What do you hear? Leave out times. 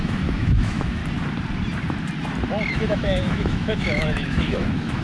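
Footsteps crunching along a sandy beach path, with wind rumbling on the microphone, and faint scattered high chirps over it.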